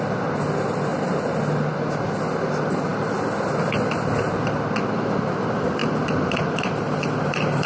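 Paintbrush mixing paint in a plastic palette well: a run of light, irregular clicks and taps of the brush against the plastic, coming more often in the last few seconds, over a faint steady hiss.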